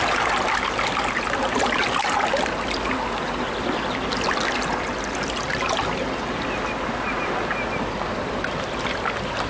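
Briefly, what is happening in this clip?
Shallow sea water lapping and trickling among shoreline rocks and stones, in a steady crackly wash of small irregular splashes.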